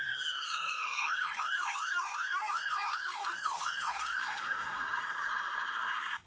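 Fire engine siren: a slow wail sliding down in pitch, then switching to quick up-and-down yelp sweeps, about three a second, then to a rapid warble. It cuts off suddenly a little before the end.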